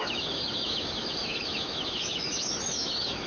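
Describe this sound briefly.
Domestic chicks peeping almost without pause, with a hen clucking a few times.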